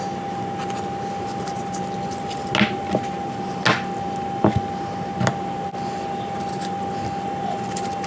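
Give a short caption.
Knife work on a raw Cornish Cross chicken on a plastic cutting board.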